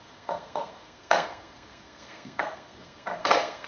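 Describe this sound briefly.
Hammer tapping nails into the thin wooden boards of a finch perch. About nine irregular sharp knocks, a few of them with a brief metallic ring.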